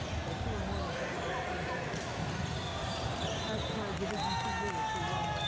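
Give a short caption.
The steady din of a busy indoor volleyball tournament hall: many voices talking and calling out, volleyballs being hit and bouncing on hardwood courts, and short high sneaker squeaks, all echoing in the large hall.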